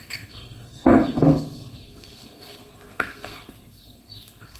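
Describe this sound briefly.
A metal spoon scooping from a small ceramic bowl and tapping against the rim of a plastic mixing bowl: a string of separate clinks and taps.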